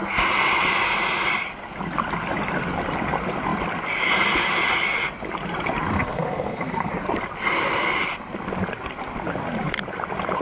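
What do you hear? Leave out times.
Scuba divers breathing through their regulators underwater, picked up through a GoPro's housing.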